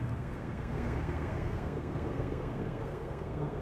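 Steady roadside traffic noise, a continuous low rumble of passing vehicles.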